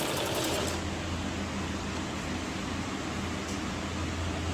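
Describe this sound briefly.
Domestic sewing machine stitching a seam through black fabric.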